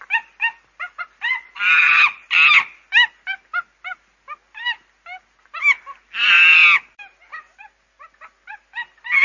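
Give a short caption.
A flock of domestic fowl calling: a busy run of short calls.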